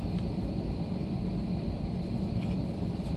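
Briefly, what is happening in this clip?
Steady cabin noise of a jet airliner taxiing with its engines at idle, a low rumble and hum.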